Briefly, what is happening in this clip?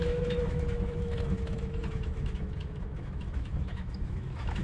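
Wind and ride noise on a trike-mounted action camera while moving, a dense low rumble throughout.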